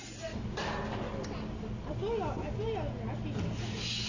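Voices and laughter around a restaurant table, over a steady low hum.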